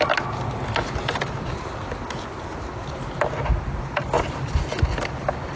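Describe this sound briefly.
Scattered light clicks and taps of small screws and plastic parts being handled on a 2005 Acura RL side-mirror assembly.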